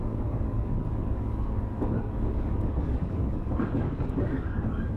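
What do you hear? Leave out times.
JR 115 series electric multiple unit rumbling along the track, with rail-joint clicks scattered throughout.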